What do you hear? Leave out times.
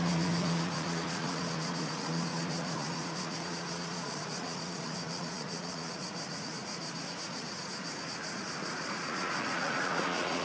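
Motor vehicles passing on the road bridge, their engine tones swelling and fading a few times, over a steady high drone of insects.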